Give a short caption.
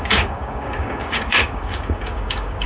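Irregular clicks and light knocks from handling a white uPVC casement window, its handle and frame.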